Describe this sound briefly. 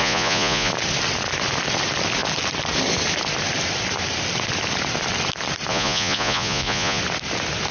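Graupel, small snow pellets the hikers call popcorn snow, falling on the forest floor and trees.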